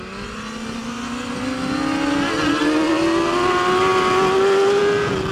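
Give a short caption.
BMW S1000RR superbike's 999 cc inline-four engine under racing load.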